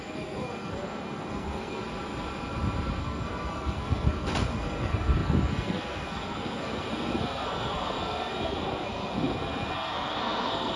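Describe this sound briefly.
Airbus A321neo jet engines running at taxi power, a steady whine over a rushing noise that grows gradually louder as the airliner taxis toward the listener.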